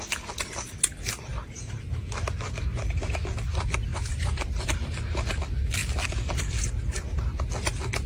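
Golden snub-nosed monkey eating an orange: irregular small crunches and clicks of biting and chewing the fruit and peel, over a steady low rumble.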